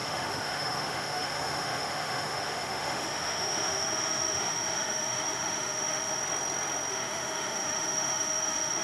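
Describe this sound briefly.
Rice combine harvester running steadily at work while unloading grain through its auger. A high whine sits over the engine.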